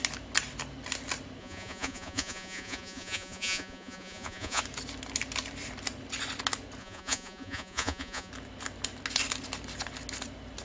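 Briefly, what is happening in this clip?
Colored origami paper being folded and creased by hand: crisp rustling and crinkling with many small irregular clicks and taps, over a steady low hum.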